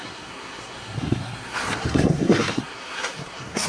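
Wind buffeting the microphone in uneven gusts, louder from about a second in.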